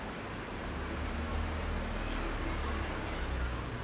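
A steady low rumble under a faint hiss, swelling a little about half a second in.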